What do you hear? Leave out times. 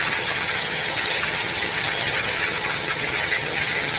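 Batter-coated squid deep-frying in hot oil in a wok, a steady sizzle with fine crackling throughout.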